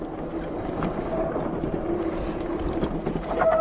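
E-bike rolling over a rough dirt trail, with tyre and rattle noise and wind buffeting the microphone. About three and a half seconds in, a strong, steady high squeal starts abruptly: the bike's brakes squeaking as the rider slows into a descent.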